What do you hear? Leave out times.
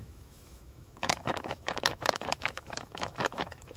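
Sealed ReadyWise freeze-dried meal pouch crinkling as it is kneaded by hand to mix the just-added water through the meal.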